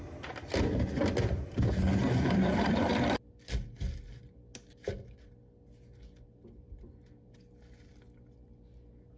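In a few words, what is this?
boiling water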